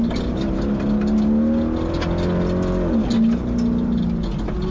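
Engine of a Lexus LX570-based Dakar rally car pulling under load, heard from inside the cabin. Its note climbs slowly, falls sharply about three seconds in, then holds steady again, over many short ticks and knocks.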